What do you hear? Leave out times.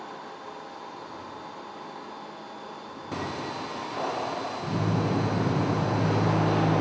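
Concrete plant machinery running: an overhead concrete transport bucket drives along its track with a steady mechanical run and three sharp metallic knocks. Later, concrete mix rushes out of a hopper gate into a bin, with a low hum under the pour.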